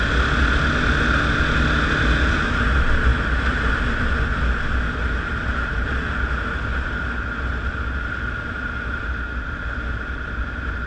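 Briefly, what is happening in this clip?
Honda CBR1000RR sportbike's inline-four engine running on the move.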